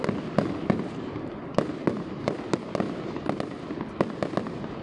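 Aerial fireworks bursting: an irregular run of sharp bangs, several a second, over a continuous noisy background.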